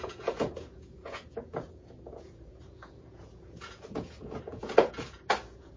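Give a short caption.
Rummaging among craft items and cups: scattered knocks, clicks and rustles as things are picked up and set down.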